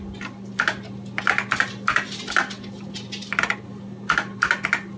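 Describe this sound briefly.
Typing on an Apple II computer keyboard: irregular keystrokes, single and in quick runs of two or three, as a command is keyed in. A steady low hum runs underneath.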